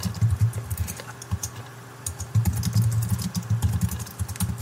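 Typing on a computer keyboard: a quick, uneven run of key clicks, with a brief pause about two seconds in.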